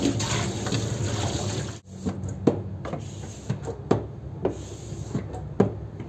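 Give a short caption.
Kitchen tap running into a stainless steel sink while dishes are washed by hand under it.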